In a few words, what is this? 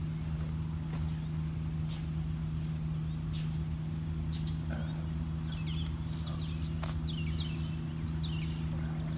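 bird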